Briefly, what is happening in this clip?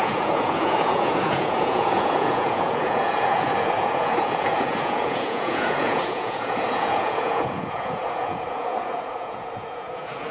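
Container wagons of a JR Freight train rolling past close by: a steady rumble and rattle of wheels on rail.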